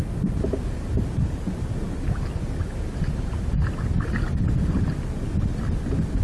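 Low wind rumble on the microphone with irregular soft thumps, and a hooked trout splashing at the surface beside the kayak about three and a half seconds in.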